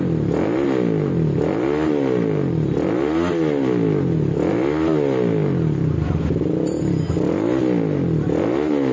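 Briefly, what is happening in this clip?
Suzuki Satria FU's single-cylinder four-stroke engine running at low revs through a racing exhaust with an oversized header pipe.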